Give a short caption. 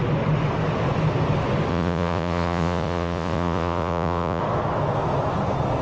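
Airbus A320-214's CFM56 jet engines running as the airliner taxis onto the runway.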